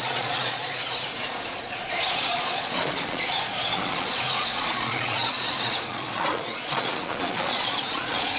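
A pack of Traxxas Slash 2WD short-course RC trucks racing on dirt: the high-pitched whine of their electric motors swells and falls as they pass, over a steady hiss from the tyres and the track.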